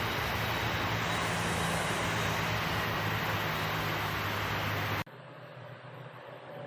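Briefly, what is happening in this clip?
Double-stack container freight train rolling past, its steel wheels rumbling and clanking on the rails with a thin squeal here and there, slowly growing quieter as it draws away.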